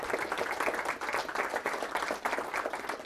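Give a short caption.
Audience applauding: many people clapping together, starting abruptly and keeping up a dense, steady sound.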